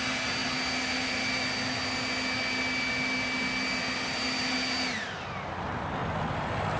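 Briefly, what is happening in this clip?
Ryobi leaf blower running steadily with a high whine as it blows popcorn fed from a bucket by an auger.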